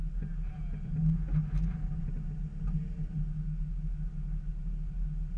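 Jeep Wrangler TJ engine idling steadily with a low, even rumble, heard close up from a camera mounted on the Jeep's hood.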